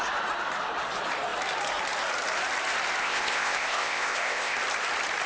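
Live theatre audience applauding, loud and steady, in response to a joke's punchline.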